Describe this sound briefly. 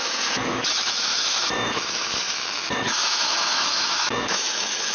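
MIG welder tacking steel angle-iron braces.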